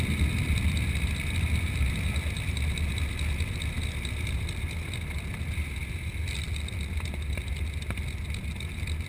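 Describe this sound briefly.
Spitfire's Rolls-Royce V12 engine running at low power as the aircraft taxis, heard from inside the cockpit as a steady deep rumble that slowly grows quieter.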